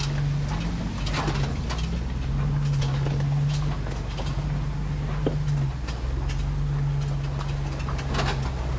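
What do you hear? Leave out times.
Jeep engine running steadily at low speed on an off-road trail, a constant low hum, with scattered clicks and knocks over it.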